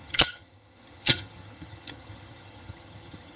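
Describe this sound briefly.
Sharp metallic clicks of a Zippo lighter's hinged lid and mechanism.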